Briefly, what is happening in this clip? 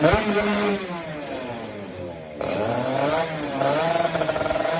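Vespa two-stroke engine with a Quattrini M144 144cc kit, revved in a string of quick throttle blips.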